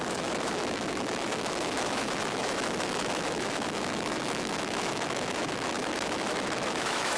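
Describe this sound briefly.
Wind buffeting the phone's microphone at high speed on a steel roller coaster, with the train running along the track.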